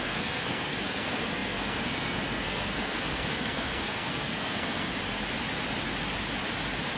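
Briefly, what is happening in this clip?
A steady, even hiss with nothing else standing out.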